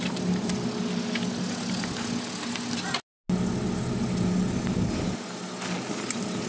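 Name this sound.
engine hum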